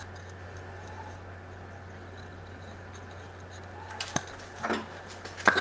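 Light clicks and taps of hand tools being handled on a workbench: one click at the start, then a quick run of sharper clicks and knocks in the last couple of seconds, over a low steady hum.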